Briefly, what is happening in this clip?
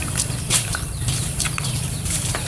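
Puppies chewing and crunching dry kibble off a concrete floor.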